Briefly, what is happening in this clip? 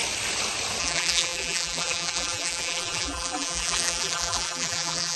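Steady outdoor ambience: an even rushing noise with no distinct events.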